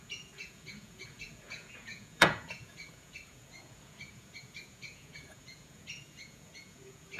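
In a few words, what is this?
liquid pouring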